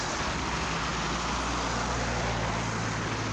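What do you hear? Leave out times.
Road traffic: cars, vans and trucks driving past on a slushy road. Tyre noise swells and fades several times as vehicles pass, over a low engine rumble.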